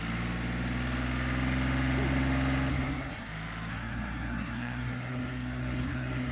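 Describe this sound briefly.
John Deere compact tractor engine running.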